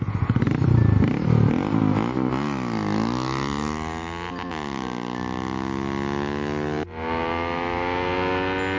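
Honda Wave 110i motorcycle with an aftermarket exhaust accelerating past. Its single-cylinder four-stroke engine revs up, and the pitch climbs and drops several times through the gear changes before falling away. Near the end the sound cuts suddenly to a steady drone.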